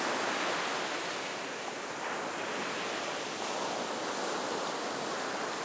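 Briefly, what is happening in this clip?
Gulf of Mexico surf breaking and washing up the shore in a continuous hiss.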